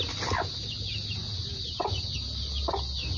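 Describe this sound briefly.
White Kelso chickens pecking grain from a rubber feed pan: a fast, uneven run of taps.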